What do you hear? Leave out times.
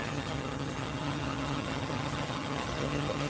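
Steady, loud rumbling noise of a commercial kitchen's gas range and ventilation under a large pot of boiling noodle water.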